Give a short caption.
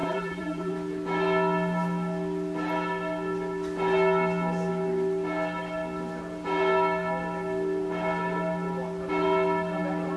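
Church bells ringing.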